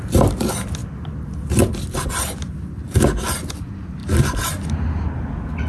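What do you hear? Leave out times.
Chef's knife slicing raw lamb into chunks on a wooden cutting board.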